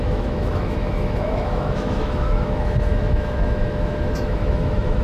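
Steady low rumble with a faint hum underneath, a train-like ambient rumble in the dark ride.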